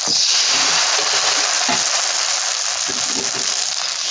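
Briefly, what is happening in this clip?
Appam batter sizzling in a hot, oiled kadai.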